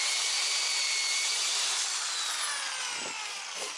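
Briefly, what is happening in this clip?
Homemade sanding pad on an electric drill, sanding an epoxy-coated fibreglass (FRP) boat hull.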